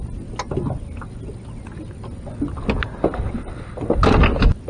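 Small knocks and handling noises aboard a fishing boat, with a louder scuffing bump about four seconds in, over a low rumble.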